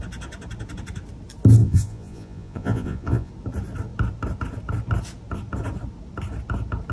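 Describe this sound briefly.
Pencil writing letters on paper.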